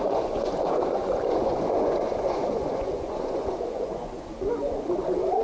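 Water gurgling and sloshing around a camera held at the water's surface. The sound is muffled, with little in the highs.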